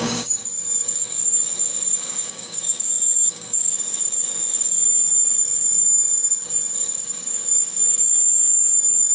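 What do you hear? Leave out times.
1-inch drill bit cutting into stainless steel on a metal lathe with flood coolant.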